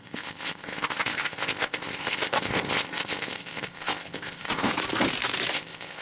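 Clear plastic protective wrap being peeled off a vanity mirror and gathered up, giving faint, irregular crinkling and crackling.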